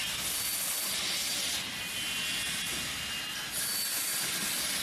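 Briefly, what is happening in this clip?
An electric cutting saw runs with a steady high whine.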